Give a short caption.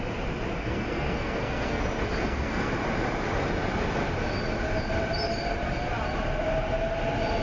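JR East E233-series Chūō Line electric train pulling out and accelerating past, its motor whine slowly rising in pitch over the rumble of the wheels on the rails.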